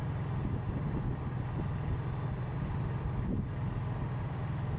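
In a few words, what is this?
cask impact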